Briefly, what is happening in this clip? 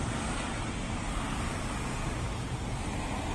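Steady road-traffic noise from cars running in a parking lot.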